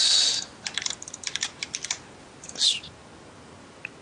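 Keystrokes on a computer keyboard: a quick run of clicks lasting about a second, after a short breathy hiss at the start, with another brief hiss near the end of the typing.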